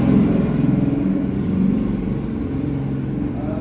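Low, steady hum of a motor engine running, easing off slightly toward the end, over the light scratch of a graphite pencil shading on paper.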